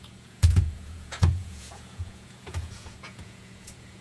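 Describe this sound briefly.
Scattered taps and clicks of a computer keyboard.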